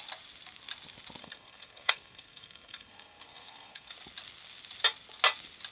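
Shrimp pilaf sizzling in butter on an electric hot plate as it is stirred with a metal utensil. There are a few sharp clicks of the utensil against the plate: one about two seconds in and two close together about five seconds in.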